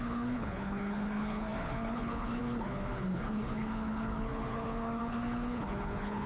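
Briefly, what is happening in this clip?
Rally car engine heard from inside the cabin, running hard at high revs, its note rising and falling as the car accelerates and slows through the bends.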